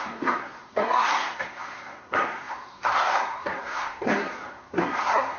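Steel plastering trowel scraping across the wall in a run of short strokes, about one or two a second, spreading and burnishing a thin metallic Venetian plaster top coat.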